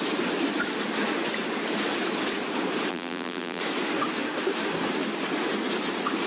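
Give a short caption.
Steady rushing water, an even hiss with no swells or breaks.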